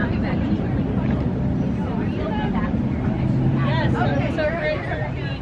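People talking nearby among market-goers, over a low steady rumble of road traffic.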